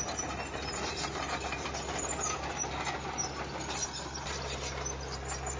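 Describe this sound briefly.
Komatsu D31P crawler bulldozer's diesel engine running steadily under load, with frequent clicks and squeaks over it, likely from the steel tracks.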